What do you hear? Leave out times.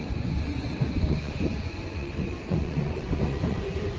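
Tobu 70000-series electric train pulling out of a station and gathering speed. Its traction motors give a whine that rises steadily in pitch, over the rumble and clatter of the wheels on the rails.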